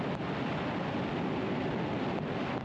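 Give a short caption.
Motorcycle under way, with steady wind rush buffeting the rider's microphone and the engine buried beneath it.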